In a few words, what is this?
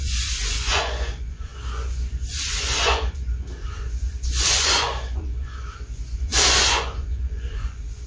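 breathing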